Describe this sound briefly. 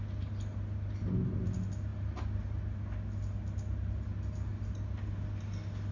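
A few faint computer-mouse clicks over a steady low hum.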